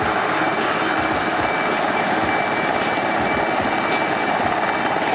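IAR 330 Puma twin-turbine helicopter hovering low: a loud, steady rotor thump with a high, steady turbine whine over it.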